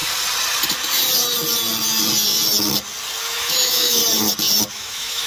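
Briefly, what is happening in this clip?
Handheld electric angle grinder grinding down weld seams on a car's steel floor tunnel, disc on metal throughout. The motor's tone wavers up and down as the disc is worked, with a couple of brief dips in level.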